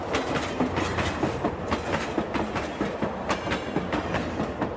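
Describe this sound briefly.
Moving train's wheels clattering over the rail joints in a rapid, steady clickety-clack.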